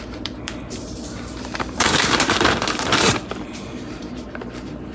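Plastic bag of shredded cheese crinkling as it is handled, with a louder rustle of about a second and a half near the middle and a few light clicks before it.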